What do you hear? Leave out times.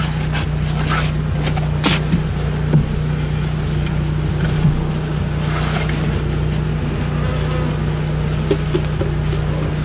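Honeybees buzzing steadily around an open hive, with a few sharp knocks from wooden hive boxes being handled.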